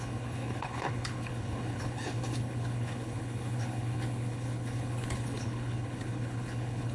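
Small metallic clicks and taps as a brass clock movement is handled and a set screw worked loose, with two sharp clicks about half a second in, over a steady low hum.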